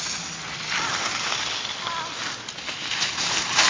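Skis carving and scraping across packed snow through giant slalom turns, a hiss that grows louder as the skier passes close, loudest near the end.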